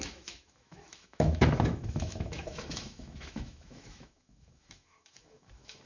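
A big dog playing with a red rubber Kong toy on a wooden floor: knocks and thumps of the toy and paws, with the dog's breathing and mouth noises close to the microphone. The sound is loudest about one and a half seconds in and fades to scattered clicks.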